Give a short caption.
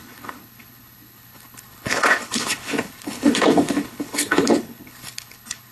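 Wiring being handled and pulled apart inside a battery lawnmower as its control circuit board is removed: crinkly rustling of wires and plastic with sharp clicks from spade connectors, in two busy spells.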